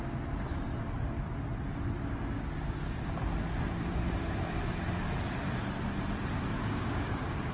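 Steady rumble of road traffic, even in level, with no bird calls.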